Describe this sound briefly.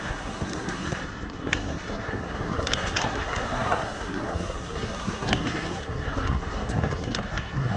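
Wind buffeting a GoPro's microphone as a mountain bike rolls fast down a dirt singletrack, with a steady rumble from the tyres and scattered short rattles and clicks as the bike goes over bumps.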